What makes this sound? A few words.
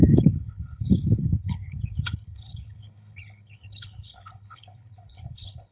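wind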